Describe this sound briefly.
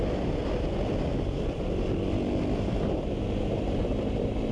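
Single-cylinder engine of a KTM 690 SMC R supermoto with an aftermarket Wings exhaust, revving up through the gears. The pitch climbs repeatedly and drops sharply at each quick upshift, a few times over, over a steady rush of wind.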